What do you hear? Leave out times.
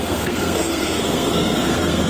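Class 159 diesel multiple unit pulling away and passing close by.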